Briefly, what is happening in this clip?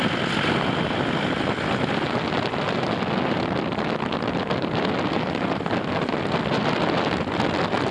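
Wind noise on the microphone of an action camera mounted on the outside of a moving car, over the car's steady road noise.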